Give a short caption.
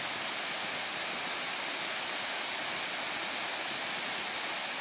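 Water from a wide multi-tiered waterfall pouring over rock ledges into a pool: a loud, steady rushing hiss that does not change.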